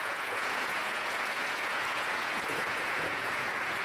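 Audience applauding, a steady clapping throughout.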